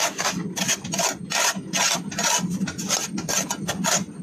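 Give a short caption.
A hand scoop scrapes up sand and tips it into the narrow gap between two brick walls, over and over, in quick scraping and pouring strokes.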